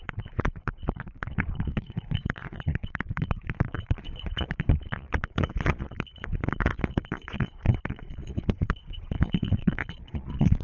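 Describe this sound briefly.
Continuous close thumping, scraping and rubbing from a camera worn by a hunting dog grappling with a wild boar in a shallow stream, with water splashing.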